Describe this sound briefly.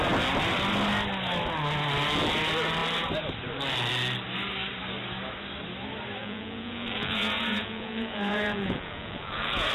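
Classic Ford Escort drift cars running hard round a kart track, their engines revving up and down again and again, with tyres squealing and skidding at times.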